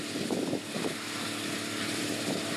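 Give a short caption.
Gleaner R75 combine harvester running under load as it cuts wheat, a steady engine and machinery drone.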